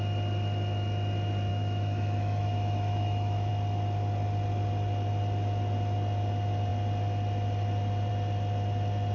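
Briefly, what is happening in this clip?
FAE BL1 variable-torque mulcher head running on a Cat 305 mini excavator's hydraulics, its belt-driven rotor spinning at about 3000 RPM: a loud, steady low hum with a high whine over it. The head is freshly tuned to its 3000 RPM spec.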